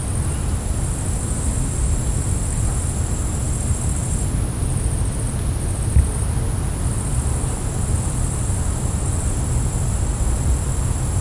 Vinarje, Maribor, Slovenia - corners for one minute
one minute for this corner: Vinarje